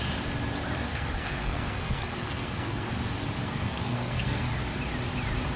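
A chorus of frogs calling in low, pulsing notes, with a few faint, short, falling bird chirps near the end.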